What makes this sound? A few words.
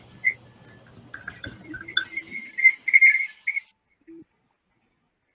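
electronic tones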